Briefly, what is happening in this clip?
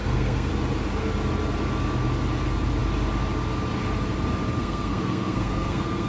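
Beko WMB71643 PTSI front-loading washing machine running, its ProSmartInverter motor turning the drum with a steady hum and a faint whine that drifts slowly up and down in pitch.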